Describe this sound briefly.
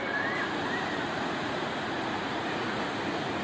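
Ocean surf breaking and washing over the rocks of a cove below a cliff, a steady rushing wash.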